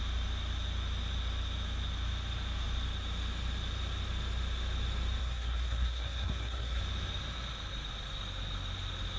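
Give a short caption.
Piston engine and propeller of a light single-engine airplane droning steadily in flight, heard from inside the cockpit.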